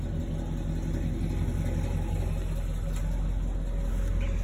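1970 Chevrolet Impala's engine idling with a steady low rumble.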